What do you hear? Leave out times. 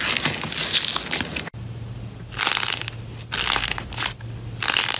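Slime and squishy toys squeezed and kneaded by hand, giving rapid crackling, popping and crinkling sounds.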